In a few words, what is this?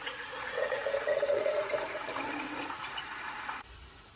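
pouring water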